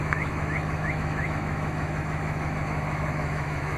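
A 2014 Ram 1500's 5.7-litre Hemi V8 idling steadily after a remote start.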